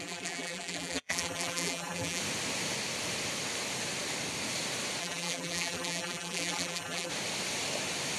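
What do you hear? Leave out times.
Fast, silty mountain river rushing through whitewater rapids over boulders: a steady, loud rush.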